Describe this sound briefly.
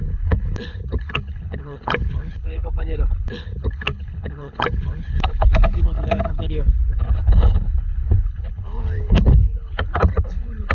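Sea water lapping and splashing against a camera held at the surface, with many sharp slaps and a constant low rumble of waves and wind on the microphone.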